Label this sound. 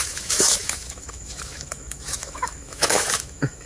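footsteps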